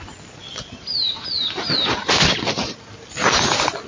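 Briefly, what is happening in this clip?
Close rustling and handling noise as fishing line and hooks are worked over dry reed stalks.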